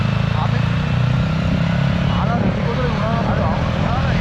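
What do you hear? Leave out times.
Motorcycle running steadily through city traffic, heard from the rider's seat with a constant low rumble of engine and wind on the microphone. Other vehicles pass close by.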